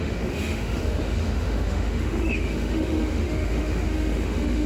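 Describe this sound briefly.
KRL Commuter Line electric multiple unit passing close by.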